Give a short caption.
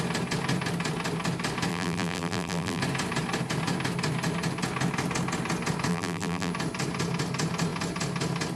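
CNY portable computerized embroidery machine stitching out a test design. Its needle bar runs in a fast, steady, even rhythm without pause.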